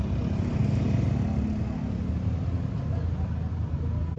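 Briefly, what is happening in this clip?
Street traffic with motorbike engines running past.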